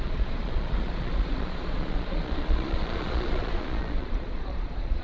Taiwan High Speed Rail station, Taichung City - In the bus station
In the bus station
28 April 2015, 15:45